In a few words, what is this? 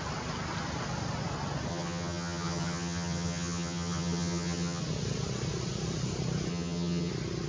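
vehicle engine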